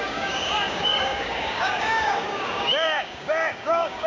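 Coaches and spectators shouting across a large gymnasium during a wrestling bout, with a run of three or four short, sharp shouts from about three seconds in.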